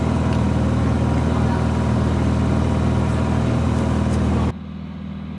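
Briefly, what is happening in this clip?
A steady low mechanical hum, like a running motor.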